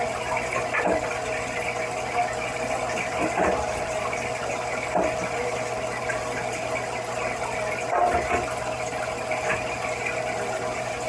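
Aquarium filter trickling and splashing water into the tank surface, a low steady bubbling with four louder plops, the loudest about eight seconds in.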